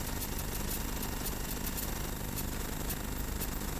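Steady rushing noise of wind and rough sea on an open lifeboat deck, over a low rumble, with irregular crackling ticks.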